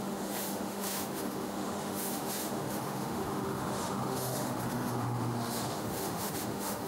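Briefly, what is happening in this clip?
Graphite pencil sketching on paper: a series of short, faint scratching strokes over a steady low hum.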